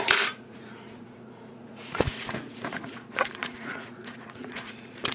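Scattered knocks and clicks of handling as a potato is picked up off a plate and carried, with the camera being moved, over a steady low hum. A brief voice cry comes at the very start.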